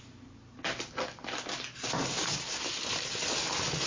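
Hands digging through polystyrene packing peanuts in a cardboard box: a few scattered knocks, then from about two seconds in a dense, continuous crackly rustle of the foam pieces rubbing and shifting.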